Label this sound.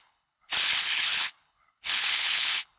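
tire inflator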